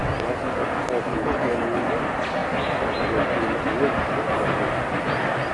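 Steady low rumble of a train that is not yet in sight, with distant voices murmuring and a few short bird chirps.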